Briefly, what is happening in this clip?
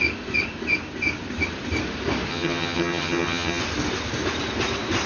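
Freight train cars rolling past, their steel wheels squealing against the rails in high, wavering tones over a steady rumble.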